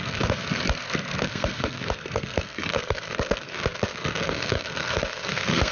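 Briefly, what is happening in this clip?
Fireworks display.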